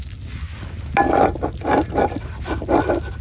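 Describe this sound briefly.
Spatula stirring and scraping taco meat frying in a cast iron skillet over a wood fire.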